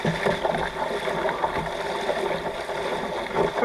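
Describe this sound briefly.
Water rushing and splashing along the hulls of a sailing kayak catamaran under way.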